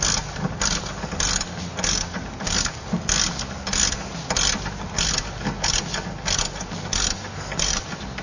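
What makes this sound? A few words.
ratchet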